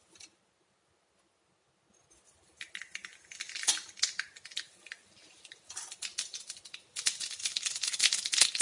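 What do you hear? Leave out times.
Tempering seeds spluttering in hot coconut oil in a small tadka pan.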